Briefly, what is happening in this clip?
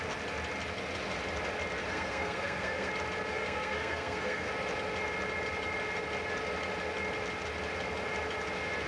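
Diesel-electric locomotive X31 running, heard from inside its cab.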